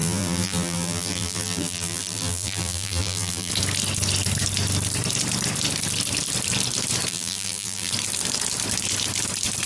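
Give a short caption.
Garden-hose water running through an unstarted pressure washer and out of its wand nozzle, splattering on concrete in a steady crackling patter: air being bled out of the pump before starting.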